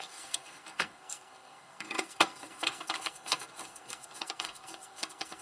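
Small metal screws clicking and rattling as fingers sort through a cup of assorted screws. A few separate clicks at first, then a fast, uneven run of clicks from about one and a half seconds in.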